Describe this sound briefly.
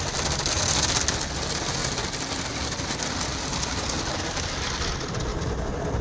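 Automatic car wash water jets spraying and drumming on the car's windshield and body, heard from inside the cabin.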